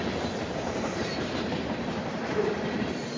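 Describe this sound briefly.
Freight cars of a mixed freight train rolling past close by: a steady rumble and clatter of steel wheels on the rails, with a few brief, faint high squeals from the wheels.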